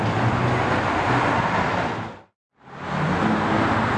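Street traffic with a McLaren 720S's twin-turbo V8 running as it drives past. About halfway through, the sound fades out to a moment of silence, then traffic and engine noise fade back in.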